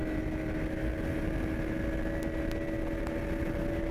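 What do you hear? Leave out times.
Bajaj Pulsar NS200's single-cylinder, liquid-cooled 199.5 cc engine running hard during a top-speed run. Its steady note climbs slowly as the bike gains speed, under a loud rush of wind on the microphone.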